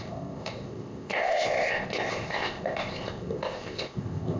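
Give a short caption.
Metal spoon scraping thick tahini-halva batter out of a clear plastic bowl: a run of short, uneven scrapes and clinks.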